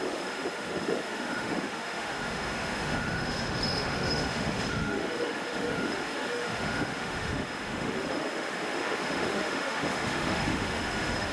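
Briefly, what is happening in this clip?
Heavy diesel engines of a container reach stacker and semi-tractor trucks running in a dense, steady rumble.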